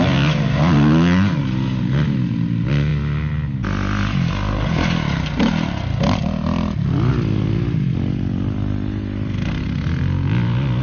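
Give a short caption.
Motocross dirt bikes revving hard around the track and past close by, the engine pitch rising and falling over and over as the riders work the throttle through the jumps and turns.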